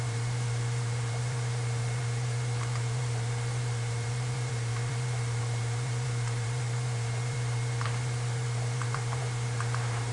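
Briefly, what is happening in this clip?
Steady low electrical hum from the recording chain.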